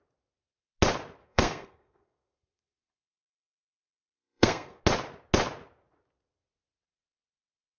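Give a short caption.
Seven shots from a CZ 75 semi-automatic 9 mm pistol: one, a quick pair, a quick run of three.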